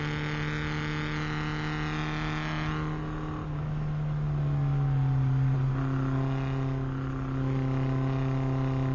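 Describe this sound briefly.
Porsche 944's four-cylinder engine at full throttle on a race track, revs climbing and falling with the gears.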